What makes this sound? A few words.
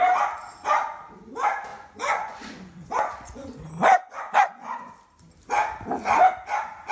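dog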